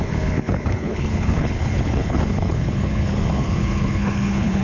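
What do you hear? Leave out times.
Yamaha sport motorcycle's engine pulling hard at track speed, recorded onboard with wind rushing over the microphone.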